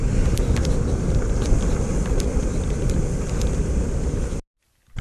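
Motorcycle engine running at low road speed, a steady low rumble with some wind noise on the microphone. Near the end the sound cuts out for about half a second, then comes back louder with an even firing beat.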